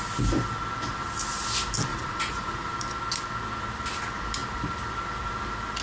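Spring test clips of an internal-resistance meter being snapped onto the screw terminals of a prismatic lithium iron phosphate cell: a scattered series of light clicks and scrapes. A faint steady high whine runs underneath.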